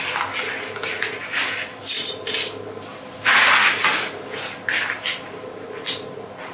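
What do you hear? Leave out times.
Stunt kite being reassembled on a wooden floor, played back sped up: rustling of the sail fabric and clicks and knocks of fibreglass rods pushed into PVC-hose connectors, in short irregular bursts.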